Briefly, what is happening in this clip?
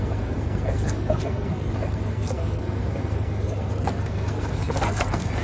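Fast river current rushing steadily, with light dripping and rustling as a wet mesh keep net is handled at the water's edge.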